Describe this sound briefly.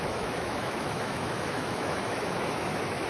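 A swollen, muddy mountain stream rushing over rapids: a steady, even roar of water.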